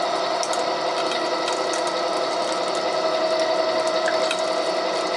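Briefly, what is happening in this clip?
Wheeler-Rex 6590 gear-driven pipe threading machine running at slow speed, a steady machine whine with several held tones.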